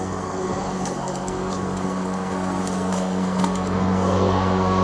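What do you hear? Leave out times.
Greenworks Pro 80V 21-inch battery push mower running under load.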